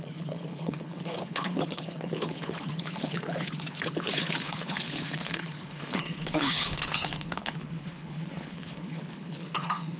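Muddy pond water splashing and pouring as a plastic bucket is dipped in and lifted out to scoop up apple snails, with scattered clicks and knocks, and the biggest splash about six seconds in. A steady low hum runs underneath.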